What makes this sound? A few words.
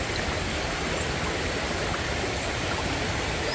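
stream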